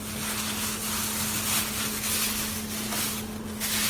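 Thin plastic bag rustling and crinkling as it is handled and opened by hand, over a steady low hum.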